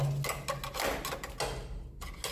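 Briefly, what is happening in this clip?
Pole-mounted swiftlet-nest harvesting tool knocking and scraping against the wooden nest planks, an irregular series of sharp clicks and scrapes as nests are pried off into its net.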